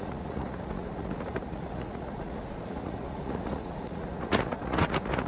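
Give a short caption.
Wind buffeting the microphone of a bike-mounted camera as the bike rides along, with road rumble and scattered clicks and knocks.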